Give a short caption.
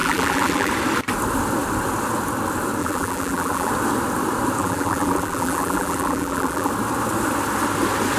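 Steady rushing of flowing creek water.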